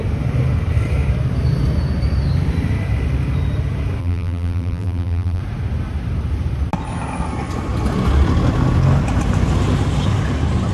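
Steady low rumble of outdoor street noise, with an abrupt change in its sound about six and a half seconds in.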